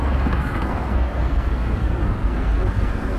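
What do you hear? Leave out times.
Downtown street traffic: a steady rumble of car engines and tyres.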